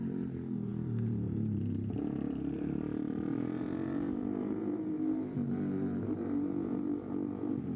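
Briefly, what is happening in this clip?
Small motorcycle engine running.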